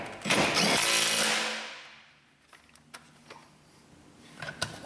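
A cordless impact wrench runs briefly: about a second of loud whirring that winds down over the following second. A few light clicks of handling follow.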